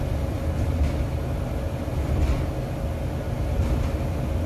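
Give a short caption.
Volvo B9TL Enviro 400 double-decker bus on the move, heard from the upper deck: a steady low drone of the six-cylinder diesel engine and road rumble.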